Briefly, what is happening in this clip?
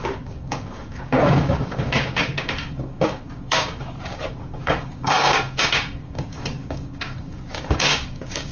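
Irregular clicks, taps and knocks as a 2014-15 Upper Deck The Cup hockey card box is opened and its metal tin handled and its lid taken off, over a low steady hum.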